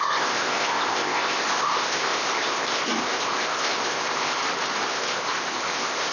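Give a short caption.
Heavy hail falling on wet pavement, a dense, steady noise of countless small impacts that keeps up without letting off.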